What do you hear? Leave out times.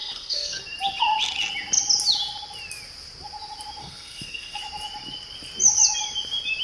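Forest bird calls.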